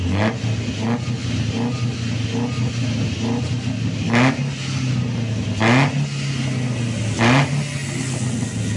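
Suzuki APV Arena's four-cylinder petrol engine heard at the tailpipe, idling between short throttle blips: a few small revs early, then four sharp, loud ones in the second half. The engine has just had its injectors and throttle body cleaned.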